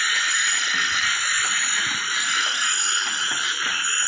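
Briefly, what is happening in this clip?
Frog chorus: many frogs calling at once in a dense, unbroken stream of rapid calls, with a steady high tone above it.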